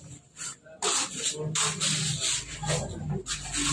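Plastic bags rustling and crinkling in short bursts as they are handled. A low steady hum comes in about halfway through.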